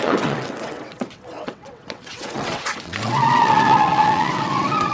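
A single gunshot at the very start, trailing off, followed by a few lighter knocks. From about three seconds in, a pickup truck's engine revs and its tyres squeal in a long, wavering screech.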